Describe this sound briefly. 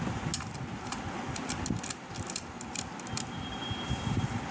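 A plastic 15-amp switch-socket plate being handled and pressed into place on its board: scattered sharp clicks over a continuous low rubbing noise.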